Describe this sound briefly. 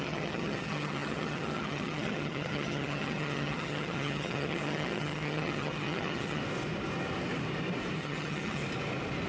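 A train hauled by a pair of Class 50 diesel locomotives with English Electric 16-cylinder engines passes.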